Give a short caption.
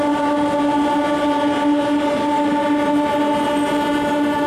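A train horn sounding one long, steady blast, over the running noise of a moving train.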